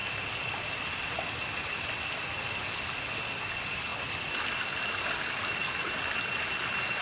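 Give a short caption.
Shallow forest stream running, a steady rush of water, with a thin, steady high-pitched whine held throughout.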